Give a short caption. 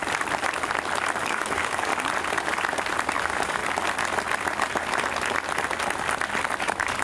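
Crowd applauding: many hands clapping in a steady, dense patter.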